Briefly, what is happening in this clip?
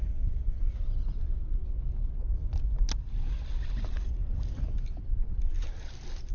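A fishing cast from a boat.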